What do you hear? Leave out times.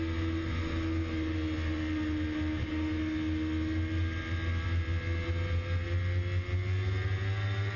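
Kawasaki ZX-6RR's inline-four engine running at high revs on track.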